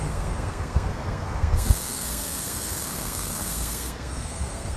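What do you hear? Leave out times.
Snake hissing.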